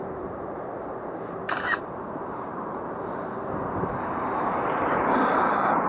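Outdoor street ambience with a steady noise bed. Near the end it swells and fades over a couple of seconds, like a passing car, with a few short sharp noises about one and a half seconds in and near the end.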